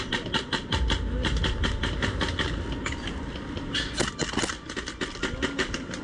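Dry fallen leaves and twigs crackling and rustling as a person pushes through a dense bush, with three louder sharp cracks close together about four seconds in.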